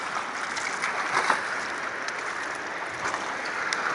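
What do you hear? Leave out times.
Fast-flowing river water rushing steadily.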